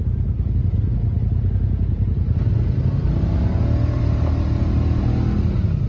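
ATV engine running loud under load in deep mud, revving up about two and a half seconds in, holding high, then dropping back near the end, as the quad strains to pull out of the rut.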